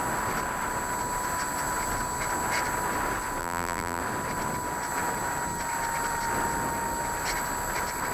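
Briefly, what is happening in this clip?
RC model airplane's motor and propeller running in flight, heard from the onboard camera: a thin steady whine over a rush of air on the microphone.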